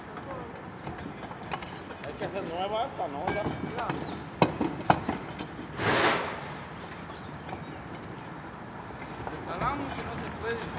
Soundscapes > Urban
A roofing crew scraping all the old shingles off of a roof.